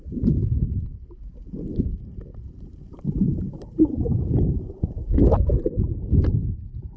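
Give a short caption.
Underwater sound picked up by a submerged camera moving through the water.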